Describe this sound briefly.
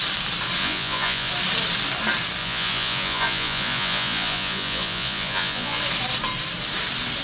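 Bean sprouts and cabbage sizzling on a hot steel teppanyaki griddle as they are stir-fried with metal spatulas, the spatulas clicking and scraping on the plate now and then.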